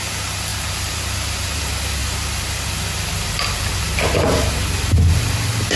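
Chopped vegetables sautéing in a little oil in a pan, with a steady sizzle. From about three seconds in come a few sharp clinks and a low knock against the pan.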